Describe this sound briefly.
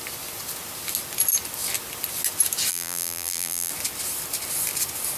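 Close handling noise of small parts: scattered light clicks and taps of metal, with the rustle of a paper shop towel being wrapped around a brass rod and pushed into a PL259 coax connector. A few clicks stand out sharper than the rest.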